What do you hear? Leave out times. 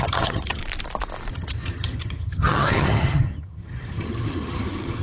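A hiker's heavy breathing after a steep climb.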